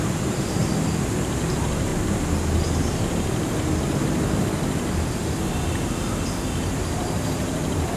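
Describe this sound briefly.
Steady low rumble under a constant hiss, with a few faint short high peeps.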